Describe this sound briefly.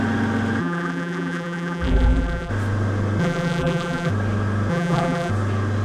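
Steady machinery hum.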